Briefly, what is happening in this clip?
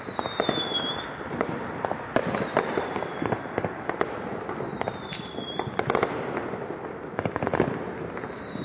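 Fireworks going off all around: a constant rattle of overlapping pops, bangs and crackles, with a few louder bangs scattered through.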